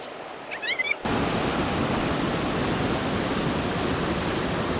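A steady, even rushing noise sets in about a second in, after a brief quieter stretch with a few faint high chirps.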